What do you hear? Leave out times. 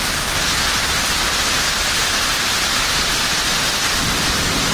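Steady rain in a thunderstorm.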